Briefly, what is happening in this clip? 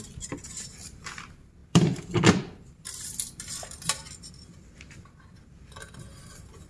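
Irregular light clicks, taps and small metallic clatter of hardware and light-fixture parts being handled during installation.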